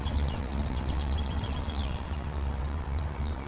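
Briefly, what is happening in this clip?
Outdoor ambience: a low rumble of wind on the microphone, with songbirds singing short, high chirping phrases throughout.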